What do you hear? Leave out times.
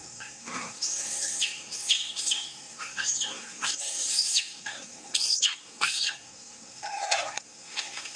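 Young macaque screaming.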